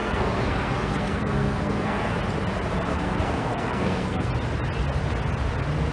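Steady outdoor city background: a constant low rumble, with a faint low hum in the first half.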